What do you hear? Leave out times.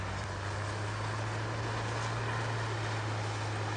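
Heavy construction machine's diesel engine running hard and steadily, its pitch stepping up and down several times as the engine speed changes, over a broad rumble.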